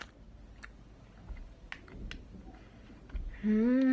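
A few soft mouth clicks of chewing a grape candy, then near the end a loud closed-mouth "mmm" that rises and falls in pitch, an appreciative hum at the taste.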